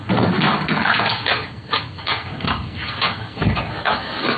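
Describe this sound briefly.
Apartment door shutting.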